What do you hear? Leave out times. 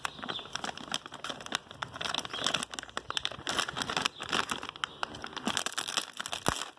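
Thin clear plastic bag crinkling and tearing as it is opened by hand.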